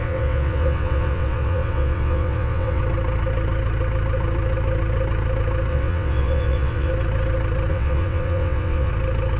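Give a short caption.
Diesel engines of JCB 3DX backhoe loaders idling steadily, a constant low rumble with a steady whine on top.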